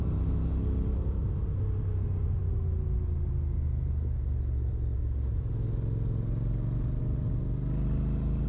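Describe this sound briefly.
Honda NC750X motorcycle's parallel-twin engine running under way, its note rising and falling again and again with throttle and gear changes.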